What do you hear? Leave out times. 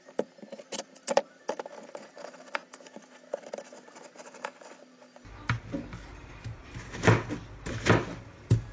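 Kitchen knife cutting watermelon on a plastic cutting board: scattered knocks of the blade against the board.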